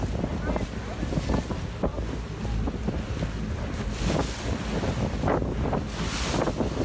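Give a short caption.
Wind buffeting the microphone in gusts over the rush of waves and wake alongside a boat under way, with a steady low rumble of the boat's engine beneath.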